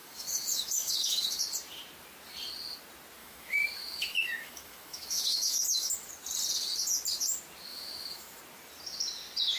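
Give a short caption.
Several small birds singing and calling in quick chirps and short trills over a faint steady outdoor hiss.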